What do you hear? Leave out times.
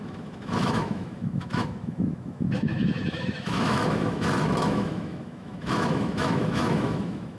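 1990 Cadillac engine on a hard cold start, cranked and catching in several uneven surges that fade between them, about six in all. The owner blames the struggle to start on a badly faulty idle air control.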